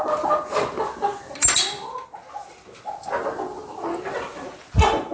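Chickens clucking and calling in a backyard coop, with a sharp click about one and a half seconds in and a low thump a few seconds later.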